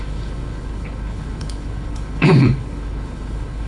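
A few faint clicks, then one short, loud vocal sound from a man about two and a half seconds in, over quiet room tone.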